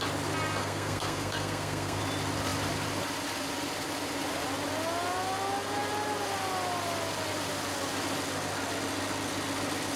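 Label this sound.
boat engine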